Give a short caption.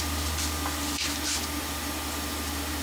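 Electric fan running with a steady low hum.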